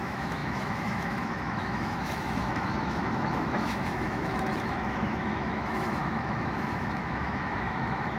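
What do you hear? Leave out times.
A car running steadily, a constant engine hum that does not change in pitch.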